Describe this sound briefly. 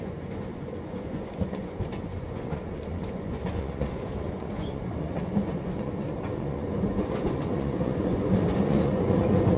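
An excursion train running along the track, heard from an open-sided passenger car.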